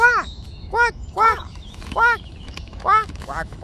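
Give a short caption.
Duck-like quacking.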